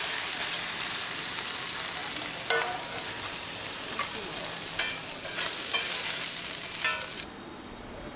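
Hoy tod, a batter-and-seafood omelette, sizzling in hot oil on a flat iron pan, with a metal spatula clinking and scraping against the pan several times. The sizzle stops abruptly near the end.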